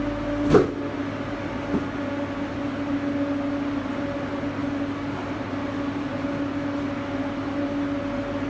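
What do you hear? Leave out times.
A refrigerated truck box's cooling unit running with a steady two-tone hum.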